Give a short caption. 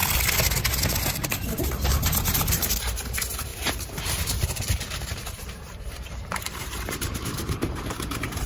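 A small detailing brush scrubbing over a foam-covered car grille and badge.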